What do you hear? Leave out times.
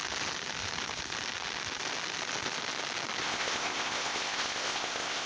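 Steady rain falling on a ploughed, waterlogged field, an even dense hiss of drops on wet soil and puddles.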